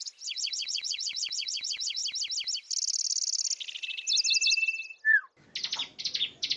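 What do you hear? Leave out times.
Long-tailed shrike (cendet) singing vigorously.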